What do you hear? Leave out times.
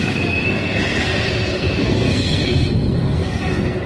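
CSX freight train passing at close range.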